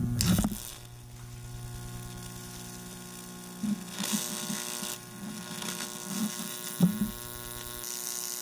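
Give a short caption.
High-voltage electric arc buzzing and sizzling at the terminals of an AA battery, fed by a 12,000-volt supply, over a steady electrical hum.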